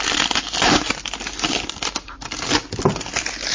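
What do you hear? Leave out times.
Plastic wrapping and foil trading-card packs crinkling and tearing in quick irregular bursts as a sealed box of cards is unwrapped and its packs are handled.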